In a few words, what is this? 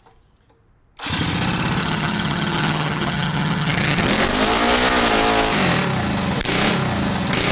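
mini bike engine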